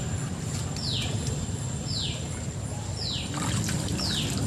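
A bird calling, a high note that slides downward, repeated about once a second, over the steady low rush of a flooded, fast-flowing stream.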